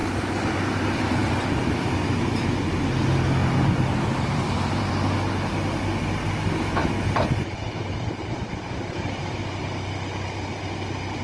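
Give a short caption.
Water rushing through the open paddles of the upper lock gates into a filling canal lock.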